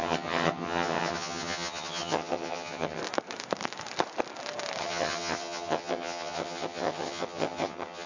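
Fireworks going off in quick succession, many sharp bangs and crackling reports overlapping. A short falling whistle sounds about two seconds in.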